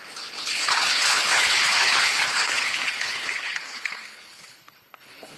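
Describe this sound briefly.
Audience applauding.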